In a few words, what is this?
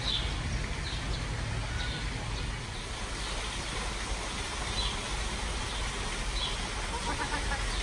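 bird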